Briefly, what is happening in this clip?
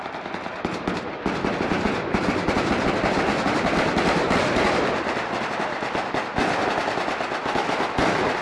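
A long string of ground-laid firecrackers going off in a rapid, unbroken crackle like machine-gun fire.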